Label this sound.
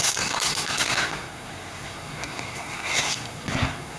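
booster pack wrapper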